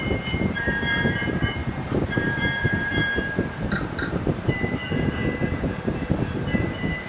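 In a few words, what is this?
rumble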